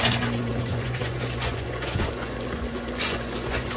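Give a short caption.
Thick creamy mushroom sauce simmering in a pot, with irregular bubbles popping over a steady low hum.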